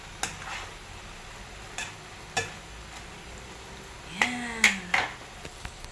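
Spatula knocking and scraping against a nonstick wok while stir-frying vegetables and prawns: a few sharp taps, then a louder cluster of clanks with a brief falling squeal about four and a half seconds in, over a steady low hiss.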